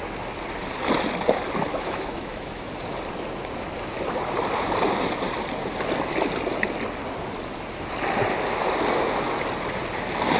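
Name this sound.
sea waves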